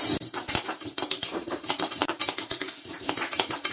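Metal spoon stirring sago pearls as they dry-roast in an aluminium kadai: a quick run of small scrapes and clicks from the spoon and the pearls against the pan. The pearls are being roasted until they puff.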